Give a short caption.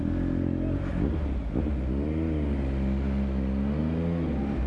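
Triumph Speed Triple RS three-cylinder motorcycle engine with a Scorpion Red Power titanium exhaust, running steadily under way.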